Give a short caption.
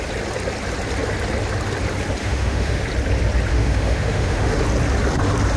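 Small river rushing and splashing as it pours out through a row of concrete culvert pipes, a steady rush of water.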